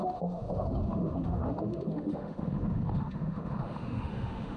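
Underwater noise picked up by a GoPro just below the surface: water sloshing and bubbling against the camera with a low rumble and scattered sharp clicks.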